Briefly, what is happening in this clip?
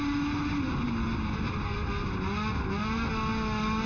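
K20 four-cylinder engine of a K-swapped Honda EG hatchback race car at full throttle, heard from inside the cockpit.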